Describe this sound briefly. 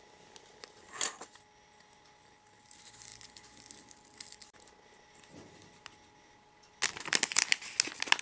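Small plastic parts of a miniature toy sorbet kit handled by hand: scattered light clicks and taps as cups and trays are knocked and set down.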